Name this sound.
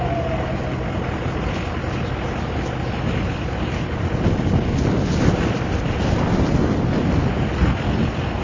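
horn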